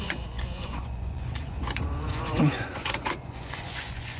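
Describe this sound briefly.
Metal clinks, clicks and scrapes of new brake shoes and their stiff return springs being worked onto an ATV drum-brake backing plate, over a steady low rumble.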